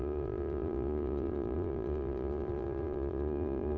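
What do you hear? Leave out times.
Airbus A350's Rolls-Royce Trent XWB turbofan at takeoff thrust, heard inside the cabin: a steady whine of several fan tones over a deep rumble during the takeoff roll.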